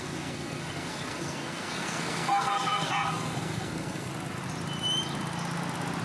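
A vehicle horn beeping in several short toots about two and a half seconds in. Under it run a steady engine hum and the general bustle of a busy market.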